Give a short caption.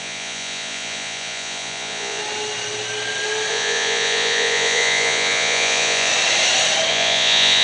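Boeing 747 freighter's jet engines spooling up for takeoff.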